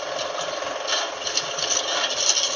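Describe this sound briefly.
Rapid, steady mechanical ticking, like a ratchet.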